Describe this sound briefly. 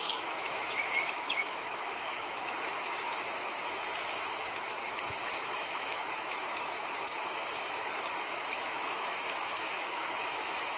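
A steady, even hissing noise bed like rain or a train ambience.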